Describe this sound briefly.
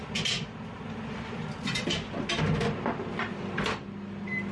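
Kitchen handling noises.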